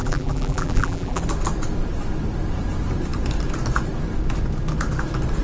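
Typing on a computer keyboard: an irregular run of fairly quiet key clicks.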